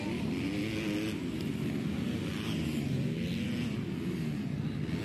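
Several motocross bikes' engines racing, the pitch of each rising and falling as they rev, shift and pass, over a steady noisy wash.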